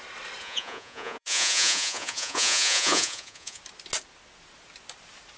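Two short bursts of rustling, scraping noise, then a single sharp click about four seconds in.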